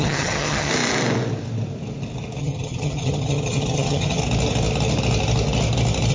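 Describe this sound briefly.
1970 Ford Mustang Mach 1's V8 exhaust through SLP Loudmouth mufflers: idling.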